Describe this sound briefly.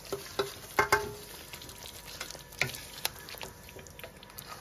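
Chicken shahi korma frying in hot oil in a pan.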